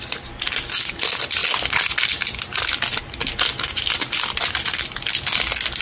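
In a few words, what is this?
plastic wrapper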